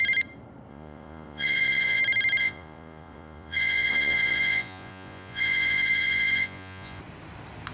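Mobile phone ringing with a fast-trilling, old-style phone-bell ringtone: four rings about a second long, roughly two seconds apart, with an incoming call.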